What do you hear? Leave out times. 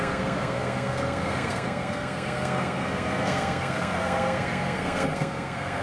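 Diesel engines of a JR Shikoku N2000 series express railcar working under load, heard inside the passenger cabin.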